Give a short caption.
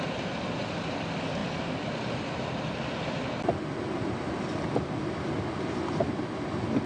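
Steady running of a row of idling snow plow dump trucks.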